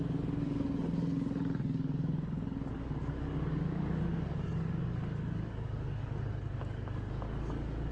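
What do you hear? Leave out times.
Motor scooter engine running under way, its pitch rising and falling as the rider speeds up and slows, over steady road and wind noise.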